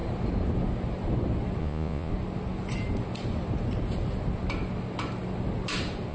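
Six or so sharp metal taps in the second half, the last the loudest, over a steady low rumble: tool strikes on metal during work on a tractor's rear axle.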